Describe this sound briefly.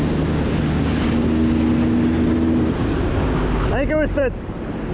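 Sea-Doo RXT-X 300 personal watercraft running at speed. Its supercharged Rotax three-cylinder engine drones steadily, with its pitch shifting in steps as the throttle changes, over the rush of water and wind.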